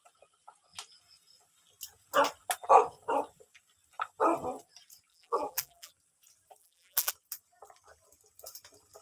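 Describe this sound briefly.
A dog barking in short bursts.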